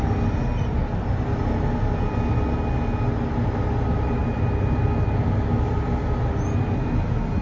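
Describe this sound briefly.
Heavy-duty tow truck's diesel engine running steadily, heard from inside the cab while the truck reverses.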